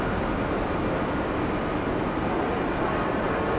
Am Hauptbahnhof Ebene A // gegenüber Gleis, Frankfurt am Main, Deutschland - Frankfurt, Track 18, 200515
While during the lockdown no trains left for Amsterdam Centraal without any anouncement, on this day a train is leaving. A man is asking for a Euro, he has as he says only 72 Euro but needs 73, he then asks other people.
Hessen, Deutschland, 15 May 2020